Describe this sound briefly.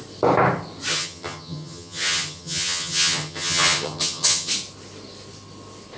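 Irregular taps, knocks and rubbing of hands patting and pressing a ball of börek dough flat against a floured countertop.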